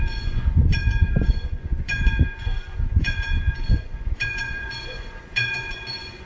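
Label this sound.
crossing bell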